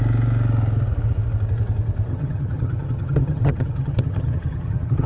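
ATV engine running under the rider, its low note steady at first, then lumpy and pulsing for a few seconds before evening out again near the end. A few sharp clicks are heard about three to four seconds in.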